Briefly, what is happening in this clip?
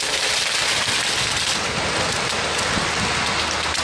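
Dry fallen leaves crackling and rustling under a rider moving over a leaf-covered trail, with many sharp little clicks.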